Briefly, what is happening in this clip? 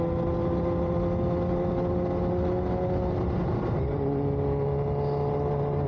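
Motorcycle engine running at a steady cruise from the rider's seat, with wind and road noise.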